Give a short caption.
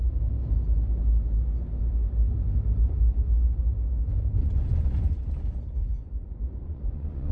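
Steady low rumble of a car driving on a highway, road and engine noise heard from inside the cabin.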